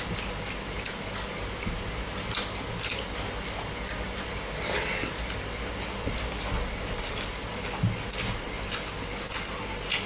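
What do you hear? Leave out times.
A person eating rice and curry by hand from a steel plate: chewing, with irregular sharp clicks from the mouth and the fingers working the food on the plate, over a faint steady low hum.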